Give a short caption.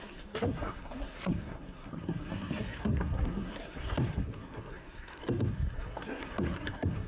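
Kayak paddling.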